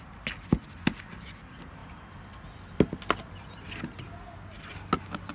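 A handful of short sharp knocks and taps, the loudest about half a second in and again about two and a half seconds in, as plant pots and potting mix are handled.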